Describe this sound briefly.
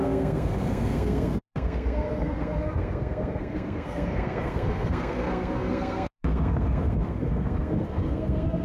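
Outdoor racetrack paddock ambience: a steady mechanical hum of engines and machinery.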